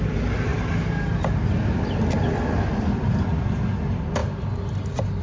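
A cleaver knocking on a round wooden chopping board as red chilies are cut, about four single sharp chops at uneven intervals, over a steady low rumble like a vehicle engine.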